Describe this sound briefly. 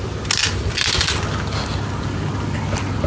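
French bulldog biting and crunching prawn crackers.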